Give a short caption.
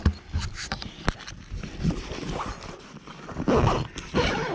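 A border collie scrabbling and digging at the canvas and bedding of a swag.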